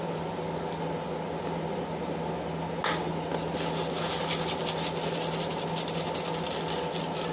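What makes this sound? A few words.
seasoning bottle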